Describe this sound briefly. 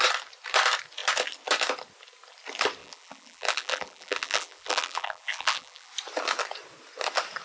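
Chewing a strawberry tanghulu.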